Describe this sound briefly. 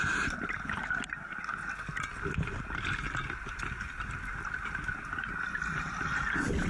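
Scuba diver breathing through a regulator underwater: several breaths, with short hissing inhalations and gurgling, rumbling surges of exhaled bubbles, over a steady hum.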